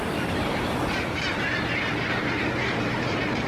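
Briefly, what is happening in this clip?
A large flock of gulls calling over and over, many short cries overlapping, above the steady low hum of the trawler's engine.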